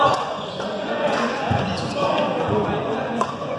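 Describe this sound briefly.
Badminton doubles rally in a gym.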